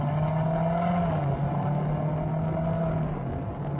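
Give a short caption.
Corvette V8 engines accelerating in convoy. The pitch climbs and drops back again and again as the cars run up through the gears.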